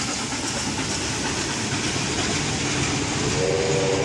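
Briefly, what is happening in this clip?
Steam locomotive passing with a passenger train, a steady rush and hiss of steam and train noise throughout.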